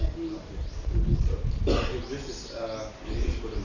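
Birds chirping repeatedly over a low rumble, with faint voices in the background and a sharp click about two seconds in.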